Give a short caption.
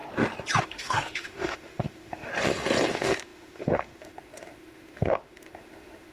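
Close-miked eating sounds of a blue ice ball: sharp crunches as it is bitten and chewed, mixed with wet sucking and slurping.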